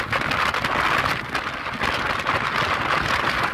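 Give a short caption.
Steady rushing hiss of wind and road noise on the microphone of a moving scooter at cruising speed, with no distinct engine note or sharp sounds standing out.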